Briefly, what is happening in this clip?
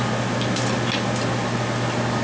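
A few short sharp taps and clicks from a kitten's paws and claws landing and scrabbling on the wooden top of a box as it bats at a feather wand toy.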